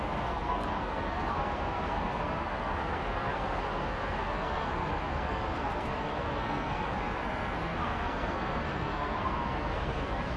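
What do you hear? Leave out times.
Steady outdoor city hubbub, an even rumbling noise.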